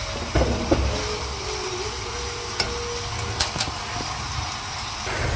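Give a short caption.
Chicken pieces sizzling in a frying pan in their own juices, with a steady hiss, while a spatula stirs them and knocks against the pan a handful of times.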